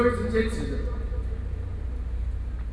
Sunflower Movement, The Sunflower Movement (aka Occupy Parliament) is an ongoing student and civil protest in Taiwan, currently centered at the Legislative Yuan. More than fifty thousand people attended, Commander (college students) are speech